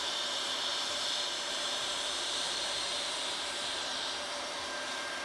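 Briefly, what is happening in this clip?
Hot-air plastic welding gun blowing steadily: a constant hiss of hot air with a faint steady whine, as HDPE welding rod is melted and pressed into an inside corner seam of a plastic tank.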